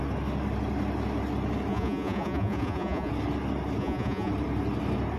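Amrindra 9200 combine harvester's diesel engine running at a steady speed, an even low drone that does not change.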